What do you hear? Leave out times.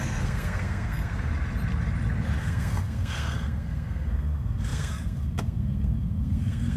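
Steady low rumble under brief soft rustles.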